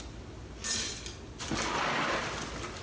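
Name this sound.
pouring cereal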